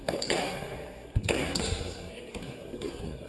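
Squash ball struck and hitting the court, a handful of sharp hits that echo off the walls over a few seconds.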